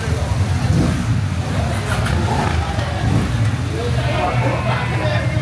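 Motorcycle engine idling with a steady low rumble, with people talking in the background.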